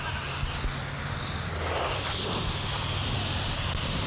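Aerosol spray can with a straw nozzle spraying onto the metal rotisserie rods, a hiss that grows stronger about one and a half seconds in.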